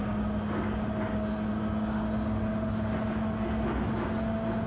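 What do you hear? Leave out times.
Vintage Sydney 'Red Set' electric train running on its camshaft-controlled traction motors: a steady motor hum with a higher tone over the noise of the train.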